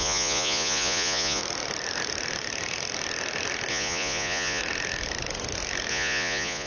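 Spinning reel being cranked steadily to reel in the line, a faint fast ticking whir of its gears.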